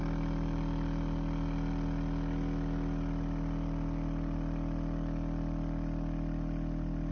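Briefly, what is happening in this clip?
SLAPZ Audio Oblivion 12-inch dual-voice-coil subwoofer, unboxed in free air, playing a 40 Hz test tone at high power (around 1,000 to 2,200 watts RMS as the gain is raised).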